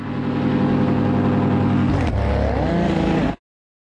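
Paramotor's Vittorazi Moster 185 two-stroke engine running loud and steady at high power, its note dipping and wavering a little past two seconds in; the sound cuts off abruptly near the end.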